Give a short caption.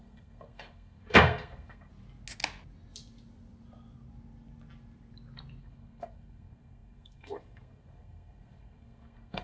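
Scattered short knocks and clicks of handling and movement in a small room.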